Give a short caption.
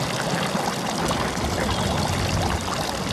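Water trickling and splashing steadily from a tiered stone fountain into its basin.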